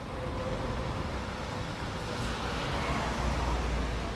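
Street traffic noise: a car drives past close by, the noise swelling with a low rumble about three seconds in, while a tram moves off down the street.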